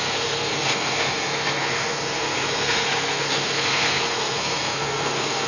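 Steady drone of a running motor-driven machine with a constant hum, overlaid by a few brief scraping sounds.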